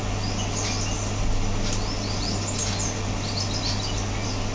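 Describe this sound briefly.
Steady low electrical hum and hiss from an open computer microphone.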